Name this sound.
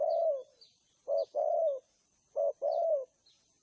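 dove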